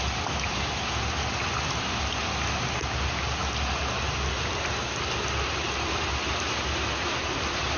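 Rain falling steadily, with a single sharp tap about two and a half seconds in.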